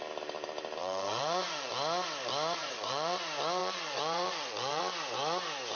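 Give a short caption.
Two-stroke petrol chainsaw running and cutting into a log.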